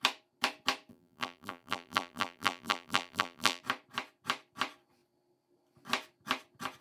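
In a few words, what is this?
knife chopping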